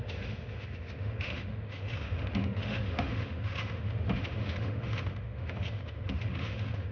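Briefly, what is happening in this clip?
A spatula scraping and turning fried chicken wings in a nonstick pan of sizzling buffalo sauce, a run of quick scrapes and clicks over a steady sizzle.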